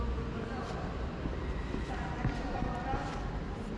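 Indistinct background voices over a steady low rumble, with two sharp knocks a fraction of a second apart past the middle.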